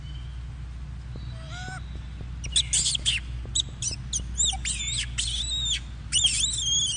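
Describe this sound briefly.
Rhesus macaques calling.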